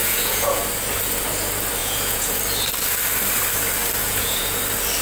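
Tomato-onion masala in oil sizzling with a steady, quiet hiss in a steel pot, while raw potato slices are dropped into it with a few soft taps.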